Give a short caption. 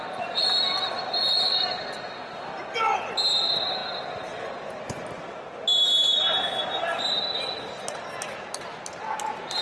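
Ambience of a busy multi-mat wrestling tournament in a large echoing hall: voices shouting and chattering, with short high referee whistle blasts again and again from the mats. A few sharp slaps or claps stand out.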